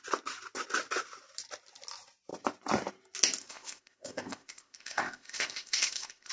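Brown paper wrapping and a plastic cup rustling and crinkling as they are handled and the cup is slid out of the paper, in short irregular bursts.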